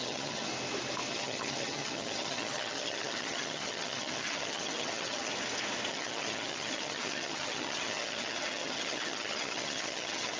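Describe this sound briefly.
Steady rush of running water, with no breaks or changes.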